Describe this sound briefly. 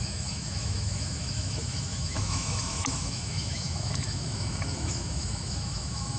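Steady high-pitched drone of forest insects in two even bands, over a low rumble.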